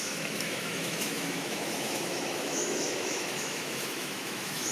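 Steady outdoor background rumble, like distant traffic, with a few faint short high chirps and light clicks.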